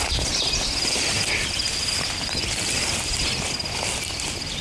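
Footsteps swishing through dense weeds and grass, with an insect's steady high-pitched trill going on behind.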